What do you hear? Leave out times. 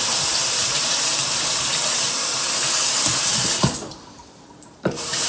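Kitchen faucet running into a stainless steel sink while a cleaned crappie is rinsed.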